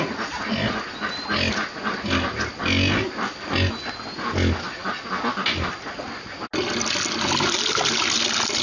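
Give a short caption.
Tap water pouring steadily into a plastic basin full of fish.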